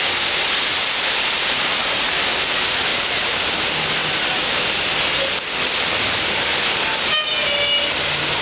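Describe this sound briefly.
Steady rushing noise of traffic and water on a flooded street.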